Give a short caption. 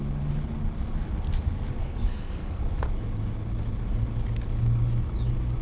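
Outdoor garden ambience: short high bird chirps now and then over a low rumble.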